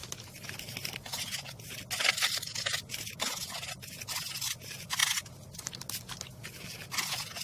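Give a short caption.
Paintbrush bristles scrubbing paint onto a cardboard base: a long run of short, irregular scratchy strokes.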